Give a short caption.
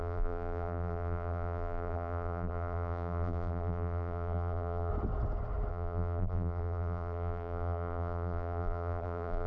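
Super73 RX electric bike's hub motor whining steadily at speed.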